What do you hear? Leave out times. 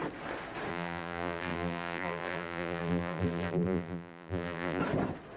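Cardboard box and plastic wrapping being handled during unpacking: irregular rustling and crinkling, with a few sharper crackles and knocks spaced through it.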